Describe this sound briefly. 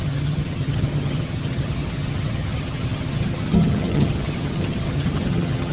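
Steady rain falling with rolling thunder.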